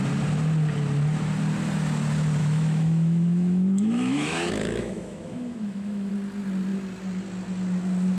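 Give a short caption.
Hamann-kitted BMW M5's twin-turbo V8 running and blipped through its quad exhaust, in several short cuts with brief breaks.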